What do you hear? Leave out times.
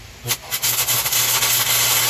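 Wire-feed (MIG) welder tack-welding engine mounts onto a bicycle frame.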